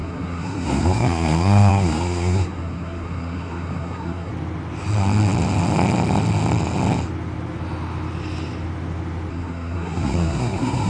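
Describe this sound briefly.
A man snoring loudly on his back with his mouth open.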